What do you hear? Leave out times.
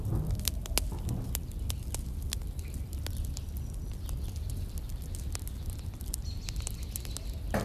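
Small charcoal fire crackling with scattered pops under an iron grate while it is fanned by hand, the air rumbling low.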